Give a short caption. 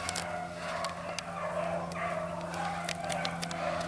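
Beagles baying as they run a rabbit, several drawn-out voices overlapping without a break, over a steady low hum.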